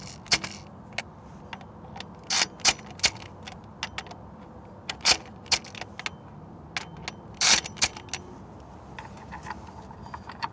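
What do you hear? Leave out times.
Small metal clicks and taps as the pulley bolts and the crank bolt with its washer are fitted by hand.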